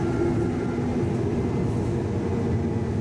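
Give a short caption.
Siemens S70 streetcar heard from inside while under way: a steady rumble of the running gear on the rails, with drive-motor whines that slowly change pitch as the car's speed changes.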